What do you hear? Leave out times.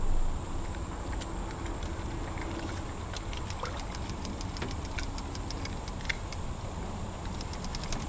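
Steady low rumble under a high, steady insect drone.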